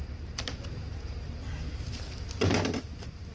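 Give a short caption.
Wooden hive box being handled during a colony split.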